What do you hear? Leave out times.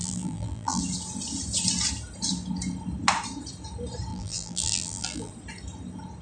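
Steel ladle stirring thick gravy in an iron kadai.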